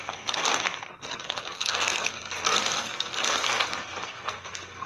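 Clear plastic packaging crinkling and rustling in irregular bursts as a comforter is worked out of its bag, fading toward the end.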